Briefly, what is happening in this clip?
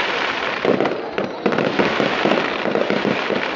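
Fireworks display: aerial shells bursting in a rapid, irregular string of bangs.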